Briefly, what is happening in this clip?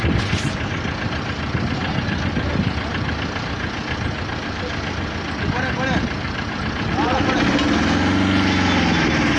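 Engine of the vehicle carrying the camera, running on the move.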